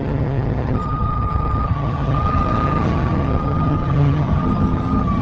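Heavy truck running with a steady low rumble; about a second in, a single high whine joins it, stepping slightly up and down in pitch.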